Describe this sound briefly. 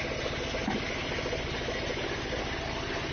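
An engine running steadily with an even low throb.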